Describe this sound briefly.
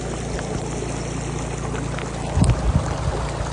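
Rainwater runoff flowing through a shallow gravel wash as a steady trickling rush.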